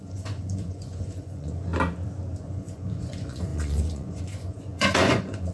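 A kitchen knife knocks and clatters against a wooden cutting board as a whole raw chicken is skinned. There is a light knock about one and a half seconds in and a louder, sharper clatter near the end, over a low steady hum.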